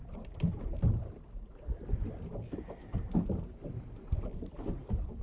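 Wind rumbling on the microphone and water slapping against the hull of a small fishing boat, with irregular knocks and thumps. The loudest come about a second in and again just past three seconds.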